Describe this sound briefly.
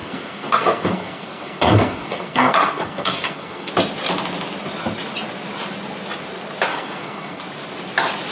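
A metal spoon clinking and scraping against a metal baking tray while chicken pieces in sauce are turned over.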